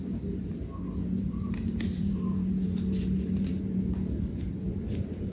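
Sheet of paper rustling and crackling in short ticks as it is folded and creased by hand, over a steady low hum.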